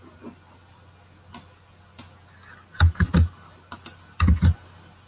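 Computer mouse and keyboard clicks: two single clicks about one and a half seconds in, then two quick clusters of heavier clicks and key taps.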